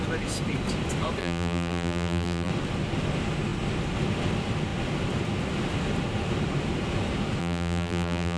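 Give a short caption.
Steady, loud rush of airflow and engine noise in the flight deck of a Lufthansa Cargo MD-11F freighter on final approach.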